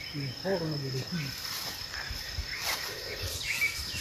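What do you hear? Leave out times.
Countryside ambience: a steady high insect buzz under scattered bird calls.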